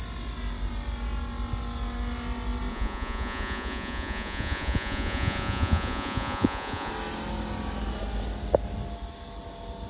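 UMS 125 cc engine of a quarter-scale Focke-Wulf 190 model plane running in flight as the plane flies past. Its pitch climbs to a peak around the middle and then drops away.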